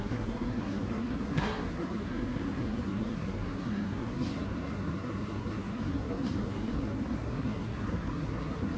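A malt roasting plant's machinery running with a steady industrial drone, holding a low hum and a few faint steady tones. One brief sharp knock comes about one and a half seconds in, and two faint clicks follow later.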